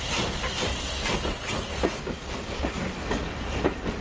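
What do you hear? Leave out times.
Drummond M7 0-4-4 tank steam locomotive.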